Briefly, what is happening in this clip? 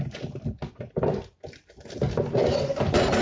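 Kitchen handling sounds: a plastic measuring spoon and utensils knocking and scraping against a mixing bowl.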